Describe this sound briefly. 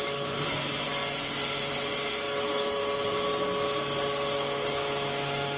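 5-axis CNC router's spindle running and milling a metal workpiece: a steady whine of several held tones over a constant cutting hiss.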